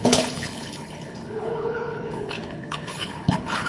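Watery curry paste simmering in a pot, with small scattered pops and ticks of bubbling liquid.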